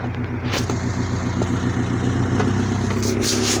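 Honda B16 DOHC VTEC inline-four in an Integra idling steadily, with a sharp click just under a second in.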